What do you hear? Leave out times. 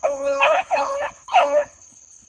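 Beagles baying as they run a rabbit.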